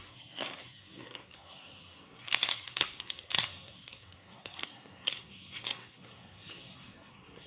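Crunching bites into a large white kerupuk, the puffy Indonesian cracker, as it is chewed: clusters of sharp, crackly crunches, the loudest about two to three seconds in, with a few single crunches after.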